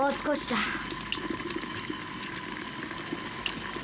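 A short line of voiced dialogue from the anime's soundtrack in the first second, then a faint, quiet background with scattered small ticks.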